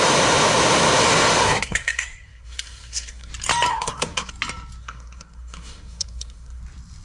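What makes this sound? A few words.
gas torch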